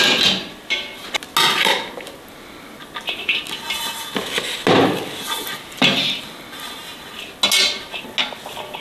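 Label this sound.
spoon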